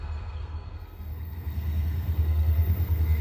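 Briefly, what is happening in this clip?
EMD diesel-electric locomotives working hard in notch 8 on a freight train: a loud, steady, deep engine drone with a few sharp metallic clicks.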